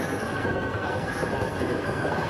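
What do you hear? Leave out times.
Sanyo Electric Railway electric multiple unit running, heard from inside the car: a steady rumble of wheels on rail with a constant high whine and fainter wavering squeals above it.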